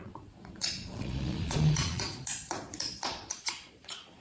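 A quick run of light clicks and smacks, about four a second for roughly three seconds, typical of lip and mouth smacks from chewing close to the microphone.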